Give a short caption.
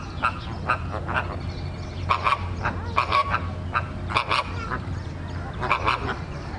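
A flock of American flamingos calling: many short, goose-like honks overlapping in irregular clusters, with a steady low rumble underneath.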